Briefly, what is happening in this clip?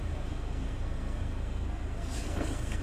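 Bus engine heard from inside the driver's cab.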